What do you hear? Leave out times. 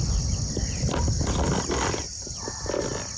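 Steady chorus of crickets chirping, with low rustling and a few sharp knocks as hands work at the base of a plastic stock tank.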